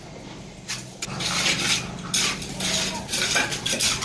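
Sand-and-cement mortar being scooped and spread by hand over a concrete stair step: a run of soft, gritty scrapes that start about a second in.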